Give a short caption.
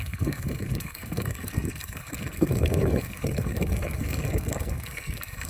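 Water trickling steadily from a spring-fed fountain. Over it come irregular low bumps and rustles close to the microphone.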